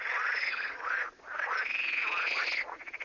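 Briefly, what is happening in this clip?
Several pool frogs (Rana lessonae) calling against one another in overlapping runs: drawn-out territorial calls like a cowboy's 'ouais', interspersed with mating calls.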